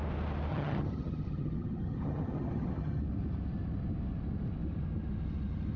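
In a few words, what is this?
motorcycle engine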